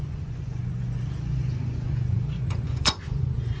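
A low, steady mechanical hum, with a single sharp click about three seconds in.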